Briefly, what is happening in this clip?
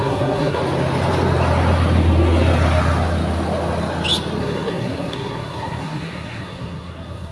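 A motor vehicle passing by on the road.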